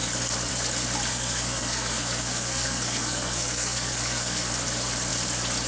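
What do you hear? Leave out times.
Aquarium water pump running steadily: a constant low hum under an even hiss of moving water.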